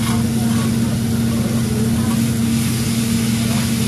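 Steady low mechanical hum of a ventilation hood fan over a hibachi grill.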